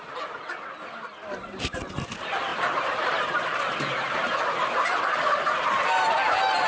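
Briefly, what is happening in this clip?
A large flock of Sonali chickens clucking and calling all together in a dense, continuous chatter, with roosters crowing now and then.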